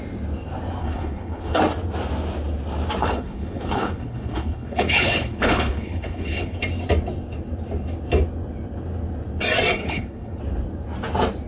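Scattered metallic clinks, knocks and scraping as the arm and fittings of a Lockwood overhead door closer are handled and fitted, over a steady low hum.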